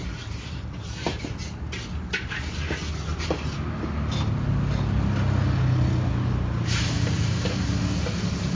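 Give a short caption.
Bánh xèo frying in lard in aluminium pans, with scattered clicks and scrapes of a utensil on the pans.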